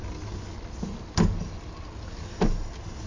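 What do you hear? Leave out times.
A few sharp knocks over a steady low background noise.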